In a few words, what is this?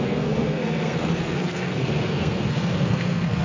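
quad bike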